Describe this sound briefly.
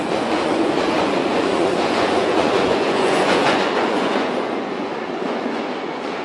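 London Underground Jubilee line train (1996 Stock) departing a platform: a rising whine from the traction motors as it pulls away.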